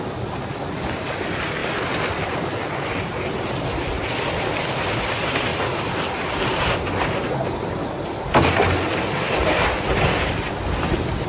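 Steady wind rushing on the microphone in driving snow, under which a snow dump scrapes and shoves snow across the pavement. A single sharp thump sounds about eight and a half seconds in.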